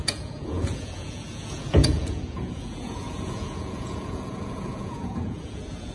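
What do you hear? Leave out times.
Industrial automatic sewing machine running as it stitches through padded fabric.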